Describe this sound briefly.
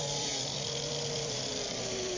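Electric angle grinder with a sanding disc, held against the steel lower body panel of a Volkswagen T3 van and grinding off paint and rust.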